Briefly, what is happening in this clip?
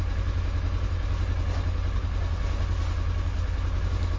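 Pickup truck engine idling steadily.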